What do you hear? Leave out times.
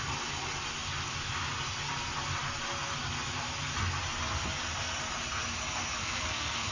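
Water running from a bathroom tap into a galvanized metal tub, a steady rushing hiss as the tub fills.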